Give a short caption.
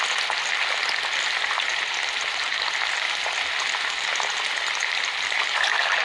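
Bacon frying.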